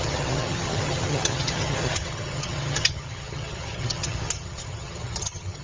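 Several small metal clicks and taps from needle-nose pliers working at the gear shaft of a photocopier fixing-drive gear unit, over a steady low hum that drops away a little after midway.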